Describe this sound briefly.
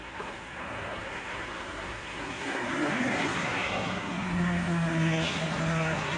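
Highway traffic passing close by, cars and trucks whooshing past one after another.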